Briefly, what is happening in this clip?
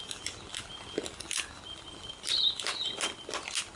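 Small twig-and-kindling campfire crackling, with sharp, irregular pops and snaps, and birds chirping in the background.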